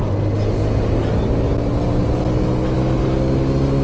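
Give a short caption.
Honda CBR125R's single-cylinder four-stroke engine accelerating through the gears.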